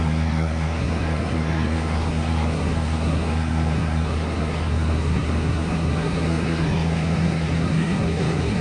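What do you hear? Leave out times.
Cessna 152's Lycoming four-cylinder piston engine and propeller, heard from inside the cabin as a loud, steady drone with no change in pitch during a low pass along the runway.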